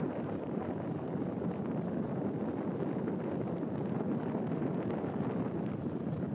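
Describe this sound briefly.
Steady wind rushing over the microphone at the bow of a moving river water taxi, blended with the boat's running noise.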